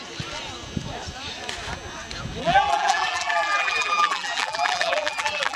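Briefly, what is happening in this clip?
Soccer players and sideline spectators shouting.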